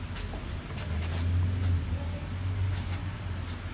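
Ink brush dabbing and dragging on paper: a series of short, faint, scratchy strokes of the bristles against the paper, over a low steady hum.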